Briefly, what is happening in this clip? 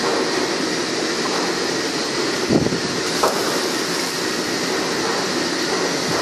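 Steady loud roar of a commercial gas stove's burner under a large stockpot.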